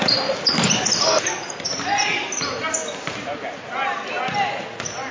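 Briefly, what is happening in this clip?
A basketball bouncing over and over on a hardwood gym floor, with the voices of players and spectators echoing in the large gym.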